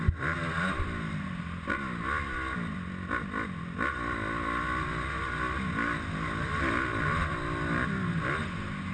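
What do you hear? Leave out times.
Honda CRF250R dirt bike's single-cylinder four-stroke engine revving hard and easing off again and again, its pitch rising and falling as the rider accelerates, shifts and slows for corners, heard from on the bike.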